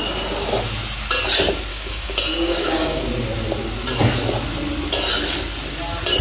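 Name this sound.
frying pan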